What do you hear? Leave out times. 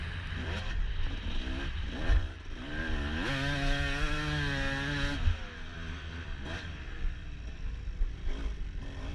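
Motocross bike engine at race pace, the revs rising and falling again and again as the rider throttles and shifts around the track, over a heavy wind rumble on the bike-mounted microphone.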